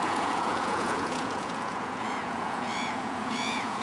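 Steady outdoor background noise, joined in the second half by an animal giving about four short, arching calls, each a little over half a second apart.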